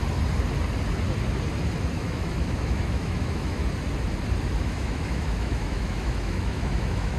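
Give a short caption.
Steady city street ambience at night: an even low rumble of distant traffic with a soft hiss over it, no single event standing out.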